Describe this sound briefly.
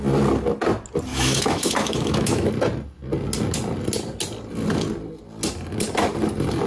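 Two Beyblade Burst tops, Astral Spriggan and Golden Dynamite Belial, whirring as they spin on a plastic stadium floor.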